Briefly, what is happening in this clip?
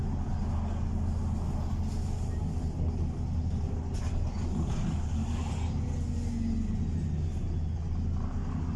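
Interior noise of a single-deck bus on the move: a steady low engine and road drone, with scattered knocks and rattles from the body and fittings.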